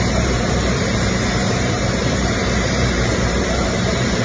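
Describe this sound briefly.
Arc welding the hot pass on a 72-inch steel pipe joint: a steady crackling hiss from the arc, over a steady low machine hum.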